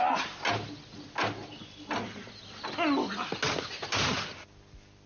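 Men's short shouts and grunts mixed with several sharp knocks or thuds during a scuffle and chase, cutting off suddenly near the end.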